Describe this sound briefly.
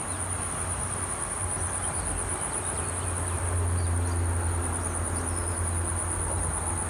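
A steady high-pitched insect trill, with a low rumble underneath.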